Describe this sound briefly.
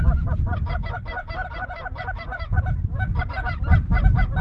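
A flock of geese calling overhead, a dense din of many overlapping honks and yelps.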